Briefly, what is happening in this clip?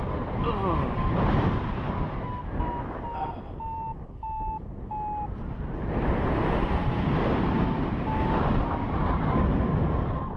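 Paragliding variometer beeping a steady run of short climb-tone beeps whose pitch drifts gently up and down, over wind rushing across the microphone in flight.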